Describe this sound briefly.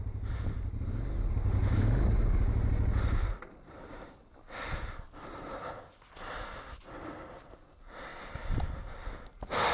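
Motorcycle riding with heavy wind rumble on the helmet-mounted microphone as the bike slows and pulls up.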